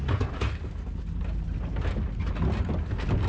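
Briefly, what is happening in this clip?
A farm vehicle's engine running steadily while driving over snow, with irregular knocks and rattles from the metal tub and load.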